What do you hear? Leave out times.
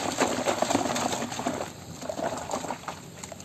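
Water from a garden hose pouring and splashing into a plastic bucket while hands swish and rub rubber engine drive belts in it, rinsing them clean. It swells and fades in stretches.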